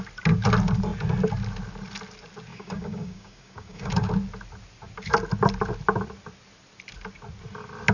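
A kayak on open water: splashing and rumbling noise on the boat, coming in uneven swells, with sharp knocks on the hull. The loudest stretches come about half a second in, in the middle, and near the end.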